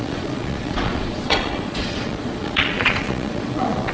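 Snooker shot: the cue tip strikes the cue ball with one sharp click, and a little over a second later the cue ball clicks into the pack of reds, with a second ball-on-ball click just after.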